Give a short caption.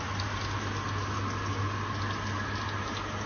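Small fish frying in hot oil in a frying pan, sizzling steadily with many small crackles and pops, the fish well fried. A steady low hum runs underneath.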